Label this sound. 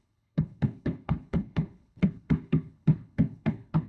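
mallet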